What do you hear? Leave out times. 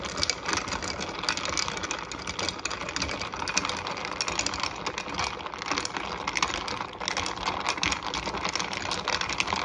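A plastic ladle stirring a drink in a glass pitcher.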